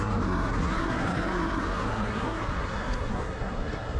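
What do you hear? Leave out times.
Road traffic: a car passing close by.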